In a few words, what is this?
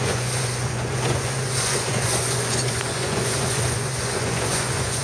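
motorboat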